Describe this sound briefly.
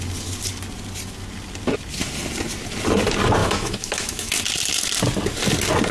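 Hands crushing and rubbing soft, dry chalky clay into powder: a continuous fizzy, crackling crunch, the "foamy sizzle" of crumbling chalk, in uneven handfuls with a few louder crunches along the way.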